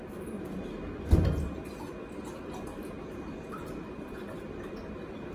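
A single dull thump about a second in, over a steady low room hum with a few faint light ticks.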